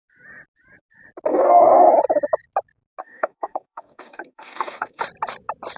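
Red junglefowl gives a loud, harsh squawk lasting about a second, after a few faint chirps. It is followed by a quick run of scuffling and crackling in dry leaf litter that grows busier toward the end.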